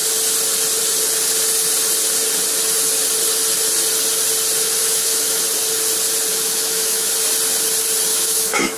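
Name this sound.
food sizzling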